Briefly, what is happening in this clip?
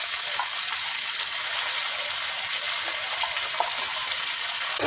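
Metal spatula scraping and clacking in a wok of onions and green chillies frying gently.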